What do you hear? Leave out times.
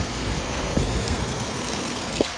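Steady rain falling on a wet street.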